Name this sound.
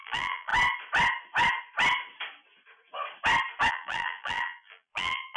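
dog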